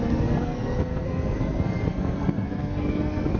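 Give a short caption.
Nissan 370Z race car's V6 engine heard from inside the car at racing speed under heavy road and wind noise.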